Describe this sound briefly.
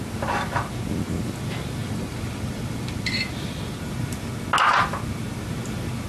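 Scattered clinks and knocks from a glass marinara jar being handled and set down on the counter.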